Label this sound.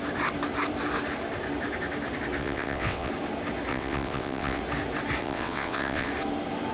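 pencil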